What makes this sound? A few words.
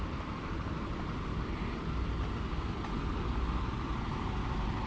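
vehicle engine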